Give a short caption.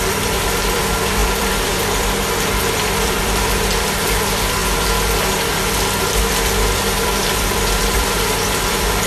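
Salmon steak, onion and garlic sizzling in olive oil in a frying pan: a steady hiss. Under it, the induction cooktop hums steadily.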